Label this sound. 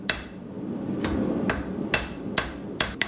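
hammer on anvil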